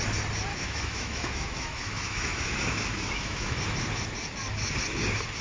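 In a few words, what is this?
sea waves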